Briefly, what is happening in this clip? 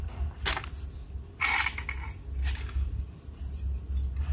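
Irregular light metallic clicks and knocks from a Bervin BMB-A1932 TV wall bracket's metal parts and a screwdriver as they are handled.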